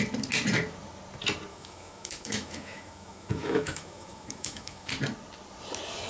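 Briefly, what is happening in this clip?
Plastic K'nex rods and connectors snapping and clicking together by hand as pieces are fitted, a quiet, irregular string of sharp clicks with some handling rattles in between.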